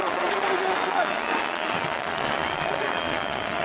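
Football stadium crowd applauding and shouting from the stands as a steady wash of noise, with single voices calling out close by near the start.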